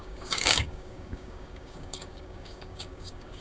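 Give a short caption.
A deck of oracle cards being shuffled by hand.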